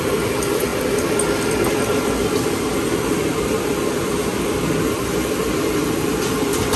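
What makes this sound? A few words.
machine hum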